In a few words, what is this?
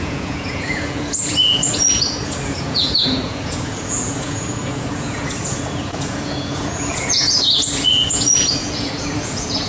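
bird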